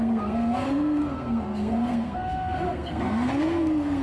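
Off-road race buggy's engine revving up and down in surges as it crawls over boulders, with a sharp rise in revs about three seconds in that falls away slowly.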